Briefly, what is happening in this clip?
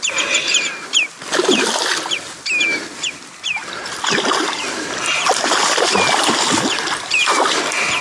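A spinning reel being cranked while a hooked Arctic char is played.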